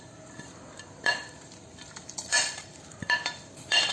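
A metal spoon scraping and knocking against a plate, making several sharp clinks with a short ring, roughly one a second, as a fried ginger and spice mixture is pushed off the plate.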